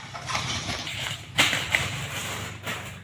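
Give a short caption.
Loose plastic Lego bricks clattering and clicking as hands rummage through a pile of pieces, with a few bursts of sharper clacks.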